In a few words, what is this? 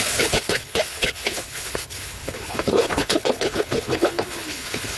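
wok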